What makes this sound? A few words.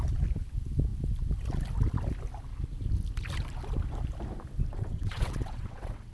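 wind noise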